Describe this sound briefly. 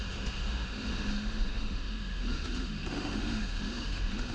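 Dirt bike engine running on a singletrack trail, its pitch rising and falling with the throttle, with scattered knocks and clatter from the bike over the ground.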